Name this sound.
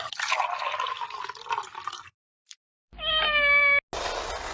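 pouring liquid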